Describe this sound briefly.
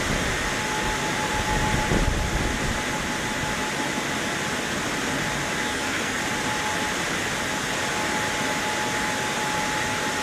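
WashTec SoftCare2 Pro rollover car wash gantry running its dryer blowers as it travels along the car: a loud, steady blowing noise with a constant whine.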